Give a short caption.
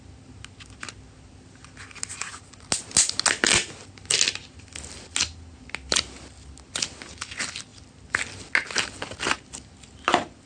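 Glossy slime being opened out of its plastic tub and stretched by hand, its sticky surface crackling and popping in quick clusters of clicks.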